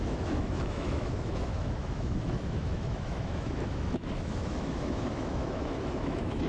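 Wind rushing over the microphone of a camera worn by a snowboarder riding down a groomed piste, a loud steady rumble mixed with the hiss of the board sliding over packed snow. A single short knock about three and a half seconds in.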